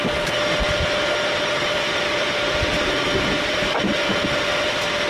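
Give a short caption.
Elegoo Neptune 3 Plus 3D printer running a print: a steady whir of its fans with a steady hum-like tone, broken by a few short clicks.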